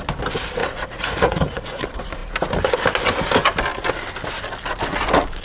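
A cardboard retail box being opened and unpacked by hand: the lid and inner tray sliding and scraping, with scattered light taps and clicks, busiest about three seconds in.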